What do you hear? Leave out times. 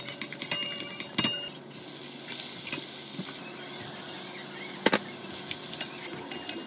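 Knife taps on a wooden cutting board.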